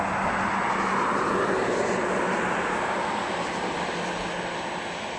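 A passing vehicle: a rushing noise with a steady low hum that builds to its loudest about one and a half seconds in, then slowly fades away.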